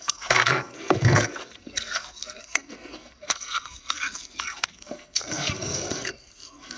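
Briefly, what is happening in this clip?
Thick, fluffy freezer frost crunching as chunks are bitten off and scraped: an irregular string of crisp crunches and scrapes.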